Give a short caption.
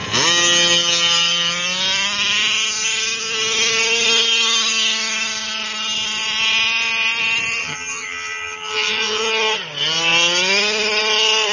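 Losi 5ive-T RC truck's two-stroke gas engine, first running steadily at one pitch.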